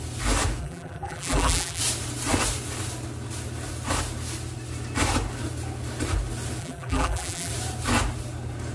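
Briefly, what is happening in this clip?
Kitchen knife chopping fresh kale leaves on a wooden cutting board.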